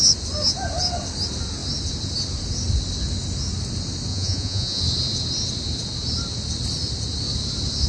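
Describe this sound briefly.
Bulbul nestlings begging at the nest.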